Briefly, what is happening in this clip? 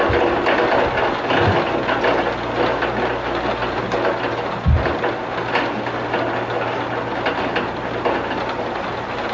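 Steady rain with scattered drips and taps, over a low steady hum.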